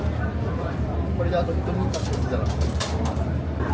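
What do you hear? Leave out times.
Commercial kitchen at work: a steady low rumble from the gas range burners and extractor, with scattered sharp clinks of metal utensils and pans. Faint voices are mixed in.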